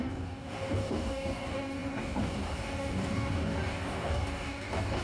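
Keifuku Electric Railroad (Randen) tram running along the track, heard from inside the car: a steady hum over the rumble of the wheels, with several knocks as the wheels pass over rail joints.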